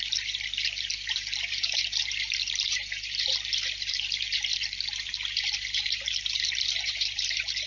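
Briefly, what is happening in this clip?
A garden water feature: a thin stream of water falling from a wooden trough into a small basin, trickling steadily without a break.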